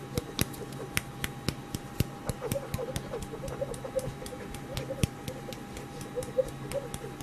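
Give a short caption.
ASMR mouth sounds close to a condenser microphone: a rapid, irregular run of tongue clicks and small pitched lip pops, made to imitate nature sounds.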